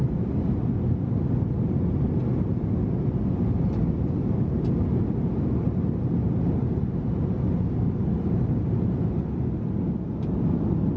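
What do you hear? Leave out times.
Steady low rumble of engine and airflow noise in the economy cabin of an Airbus A330-300 in flight, with a few faint clicks.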